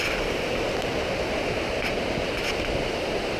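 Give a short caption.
Steady rush of rain and a nearby mountain river, with a few faint knocks from walking in rain gear.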